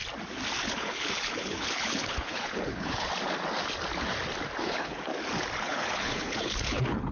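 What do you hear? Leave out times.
Lake water splashing and sloshing close around a camera held at the surface as a person moves through the water.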